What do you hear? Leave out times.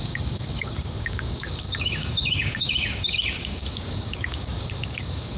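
Small woodland stream trickling and splashing over rocks, with a steady high insect drone.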